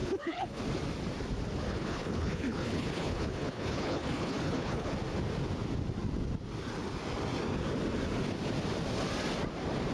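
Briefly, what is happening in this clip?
Sea surf washing and breaking, with strong wind buffeting the microphone.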